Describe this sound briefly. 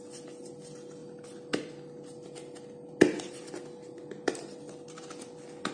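Small hard plastic sealed storage case being handled, with scattered plastic clicks and knocks as its latches and lid are worked.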